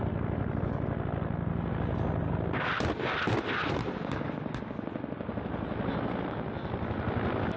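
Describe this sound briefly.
AH-1Z Viper's 20 mm three-barrel cannon firing in short rapid bursts.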